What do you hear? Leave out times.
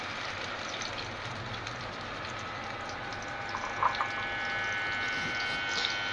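Egg omelette batter with chopped onion, tomato and chilli sizzling in hot ghee in a frying pan, a steady hiss.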